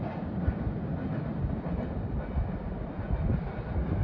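Empty coal hopper cars of a fast freight train rolling past at speed: a steady rumble of steel wheels on rail, with many light clacks running through it.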